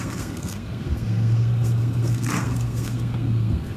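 A block of clay pressed down against a tabletop while being wedged, giving two soft thuds about two and a half seconds apart. A low steady hum runs under it from about a second in until just before the end.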